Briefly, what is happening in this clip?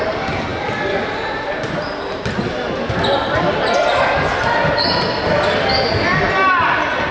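Basketball bouncing on a hardwood gym floor and sneakers squeaking on the court, over shouts and chatter from players and spectators echoing in the gym.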